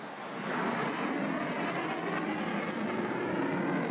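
F-16 fighter jet passing, the noise of its single jet engine swelling into a loud rushing rumble under a second in and holding steady.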